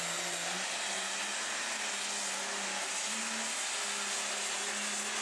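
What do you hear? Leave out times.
Light pro stock pulling tractor's turbocharged diesel engine running flat out under load as it drags the weight sled, loud and steady.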